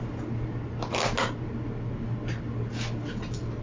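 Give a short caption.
Scattered small clicks and knocks of plastic and metal as a welding helmet shell, its metal headband bracket and small dome-headed bolts are handled and fitted together.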